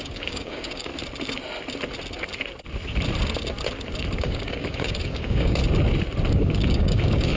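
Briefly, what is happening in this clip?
Mountain bike descending rocky slickrock and dirt singletrack, heard from a helmet- or bike-mounted GoPro: a steady rumble of tyres over rock and wind on the microphone, with occasional knocks and rattles.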